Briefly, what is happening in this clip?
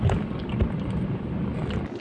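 Kittens eating dry kibble from a plastic tub: faint crunching with scattered sharp clicks.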